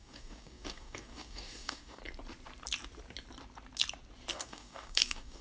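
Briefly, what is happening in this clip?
Close-miked chewing of sushi and sashimi.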